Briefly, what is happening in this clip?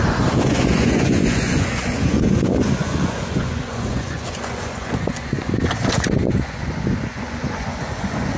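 Wind buffeting a handheld microphone outdoors, a low rumble.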